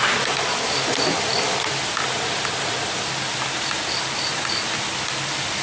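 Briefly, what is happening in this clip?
Outdoor rural ambience of insects.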